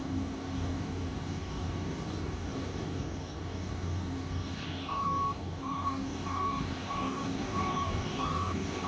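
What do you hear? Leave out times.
New Holland CX 6.90 combine harvester running under load as it harvests grain maize, a steady engine drone with the hum of the threshing gear.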